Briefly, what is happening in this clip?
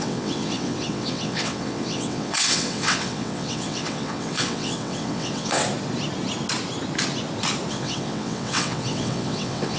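Sharp, crisp clicks and snaps from honor-guard soldiers' ceremonial drill: rifle handling and heel clicks, about a dozen of them at irregular intervals.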